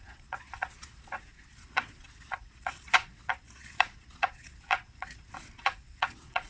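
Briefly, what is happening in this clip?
Water buffalo tearing and cropping grass as they graze.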